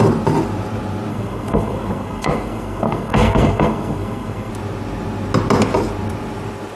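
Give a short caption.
Irregular light knocks and taps of a spoon and dish as pizza sauce is scooped and dolloped onto dough on a metal pan lid.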